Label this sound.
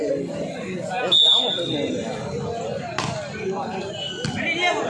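whistle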